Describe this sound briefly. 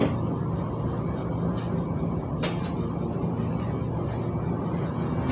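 Inside a LiAZ 5292.71 city bus, the MAN E0836 natural-gas engine and running gear give a steady low rumble.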